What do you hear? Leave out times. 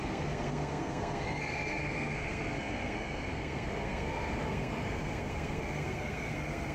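Renfe series 465 (Civia) electric commuter train pulling into an underground station platform and slowing, a steady rumble of wheels on rail.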